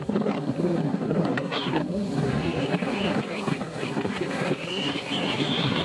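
Evinrude 150 outboard motor driving a boat at speed, under heavy wind buffeting on the microphone and rushing water from the wake. A wavering high whistle joins about two seconds in.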